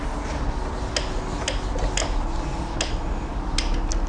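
A marker tapping and clicking against a whiteboard while writing and being set down: about five sharp, separate clicks a half-second to a second apart, over a low steady hum.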